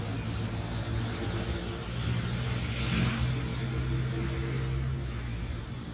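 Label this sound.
vehicle engine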